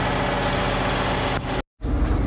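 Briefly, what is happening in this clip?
Log truck's diesel engine.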